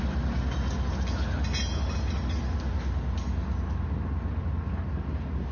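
Norfolk Southern diesel freight locomotives passing close by: a steady low engine drone with the rumble of the train, and a few sharp clicks of wheels over the rail about one and a half and two and a half seconds in.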